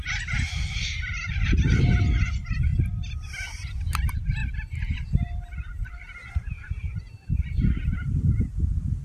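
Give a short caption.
Wind rumbling on the microphone on an open field, with a series of short, higher-pitched calls or tones heard over it several times.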